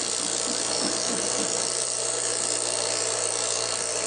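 A 1.5 horsepower Century electric motor, fitted with new ball bearings, is running with a steady hum while a strip of abrasive cloth is held against its spinning shaft to polish it, giving a loud hissing rasp. The rasp stops abruptly near the end, and the motor keeps running.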